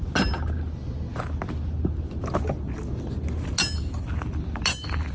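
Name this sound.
hammer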